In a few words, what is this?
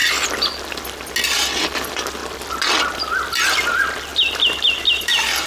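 frying food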